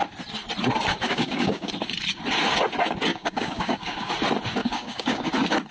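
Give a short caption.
Box cutter slicing through a taped cardboard shipping box, with irregular scraping, crackling and tearing as the cardboard is cut and pulled apart by hand.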